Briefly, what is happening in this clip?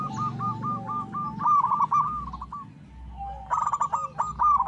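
Zebra dove (perkutut) cooing.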